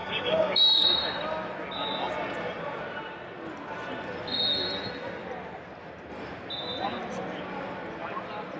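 A referee's whistle blast about a second in, starting the bout. Later come a few shorter, fainter high chirps at the same pitch, all over a murmur of voices echoing in a large hall.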